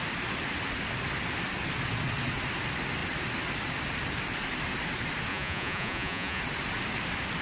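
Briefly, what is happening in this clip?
A small waterfall cascading over rocks into a pool: a steady, even rush of falling water.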